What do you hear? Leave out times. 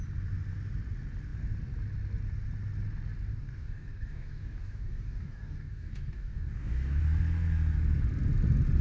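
Yamaha motorcycle engine idling with a steady low rumble amid street traffic.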